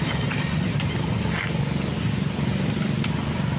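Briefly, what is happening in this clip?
Steady low engine-like rumble.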